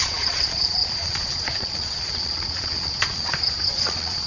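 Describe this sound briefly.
Insects singing in a steady high-pitched chorus on two held pitches, with a few faint clicks and rustles.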